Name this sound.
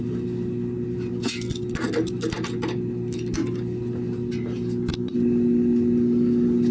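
metal parts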